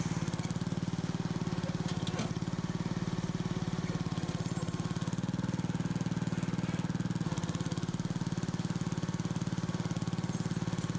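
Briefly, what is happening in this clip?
Homemade garden tractor's 6.5 hp single-cylinder engine running steadily under load as the tractor pushes wet snow with its front blade.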